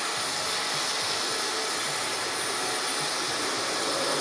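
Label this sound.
jet engine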